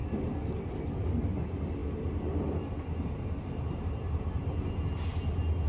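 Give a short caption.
Passenger train running on the rails, a steady heavy rumble of the coach and wheels.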